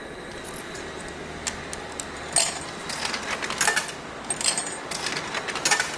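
Coins dropped one at a time into the coin slot of an old curry-rice vending machine, clinking down through the coin mechanism in a series of sharp clicks, over the steady noise of a nearby road.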